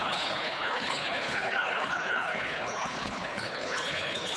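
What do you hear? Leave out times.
Basketball game in a gym: the ball dribbling and bouncing on the hardwood court, with short high sneaker squeaks, under steady voices of players and spectators, echoing in the large hall.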